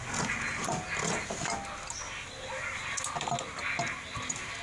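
Sharp metallic clicks and clunks, about half a dozen, as a Sonalika Tiger tractor's gear shift lever is worked by hand through its gears in the gearbox shift mechanism.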